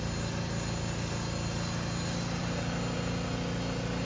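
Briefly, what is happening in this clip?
Pressure washer running steadily, its spray hissing against rubber floor mats.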